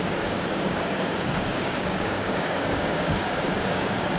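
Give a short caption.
Steady rushing of water pouring through a dam, even and unchanging throughout, with a couple of faint clicks over it.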